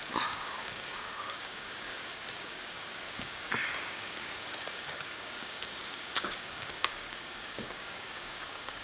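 Typing on a white MacBook's keyboard: faint, irregular key clicks with uneven pauses between them as a name is entered.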